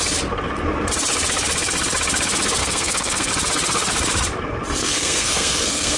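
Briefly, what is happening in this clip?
Sandpaper held by hand against a wooden vase spinning on a wood lathe, making a steady hiss.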